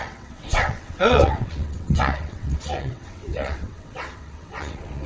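Toddlers bouncing on a trampoline: a string of soft thumps from the mat, roughly one or two a second, with short high vocal sounds from the children, the clearest about a second in.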